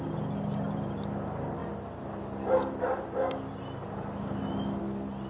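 A dog barks three times in quick succession about halfway through, over a steady low engine-like hum.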